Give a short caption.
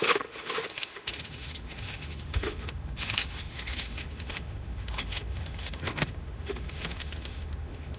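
Cardboard box and paper being handled.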